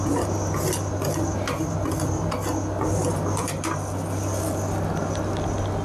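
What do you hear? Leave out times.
Metal spatulas scraping, tapping and chopping on a stainless-steel cold plate as rolled ice cream is worked flat and scraped up into rolls.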